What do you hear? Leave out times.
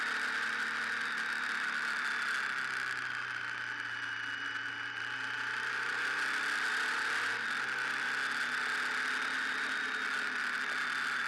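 Motorcycle engine running under way.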